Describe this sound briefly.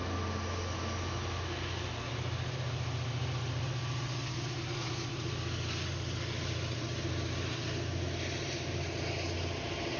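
Diesel commuter train: its engine drones steadily and low, with a faint high whine.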